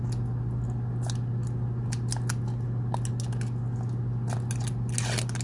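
Thin clear plastic protective film crackling and crinkling in short, irregular clicks as it is peeled by hand off a Sphero Mini robotic ball, with a denser flurry of crackles near the end. A steady low hum runs underneath.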